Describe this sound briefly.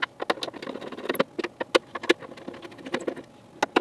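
A small screwdriver backing T10 Torx screws out of the plastic housing of a 5G home internet gateway: a run of light, irregular clicks and ticks from the bit, the screws and the case being handled.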